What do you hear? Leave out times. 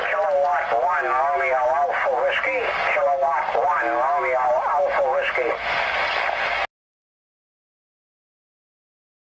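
A voice coming over the air through a Ranger RCI-69FFC4 10-meter transceiver's speaker, indistinct and narrow-sounding over steady receiver hiss.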